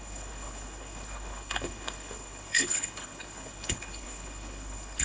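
A metal fork clinking against a bowl of noodles while eating: a few separate sharp clinks, the loudest about two and a half seconds in.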